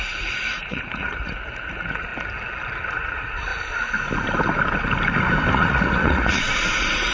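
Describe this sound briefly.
Scuba diver breathing through a regulator underwater: short hisses on the inhalations and two long rumbling, bubbling exhalations.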